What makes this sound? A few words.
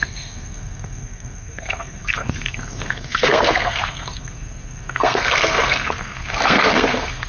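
wading footsteps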